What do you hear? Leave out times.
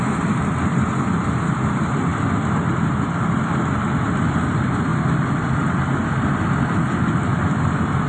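John Deere 5310 tractor-mounted maize harvester working through dry maize: the tractor's diesel engine and the harvester's machinery run steadily and loudly.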